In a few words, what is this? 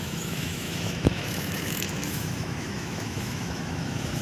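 traffic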